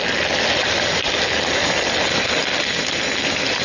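Sugar-and-water caramel boiling in a saucepan, cooked to the caramel stage: a faint, steady sizzle of bubbling with a few small pops.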